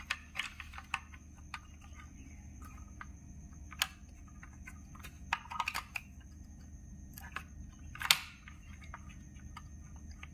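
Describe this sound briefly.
Irregular clicks, taps and small knocks of plastic and metal parts being handled inside an opened moulded-case circuit breaker on a metal tray, a few of them louder, over a steady low hum.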